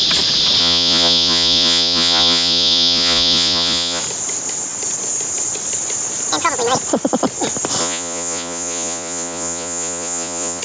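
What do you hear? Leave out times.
Steady, high-pitched drone of an insect chorus.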